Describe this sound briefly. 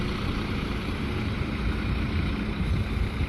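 Diesel multiple unit, a DB Alstom Coradia LINT 41, running past and pulling away: a steady engine drone with rail noise, with wind buffeting the microphone.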